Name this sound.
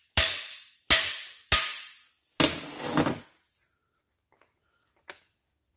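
hammer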